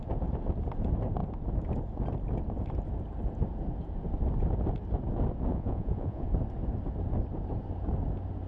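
Heavy wind buffeting the microphone of a motorcycle-mounted camera: a dense, steady rumble with scattered faint ticks, with no distinct engine note heard through it.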